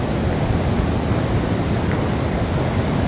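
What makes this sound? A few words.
river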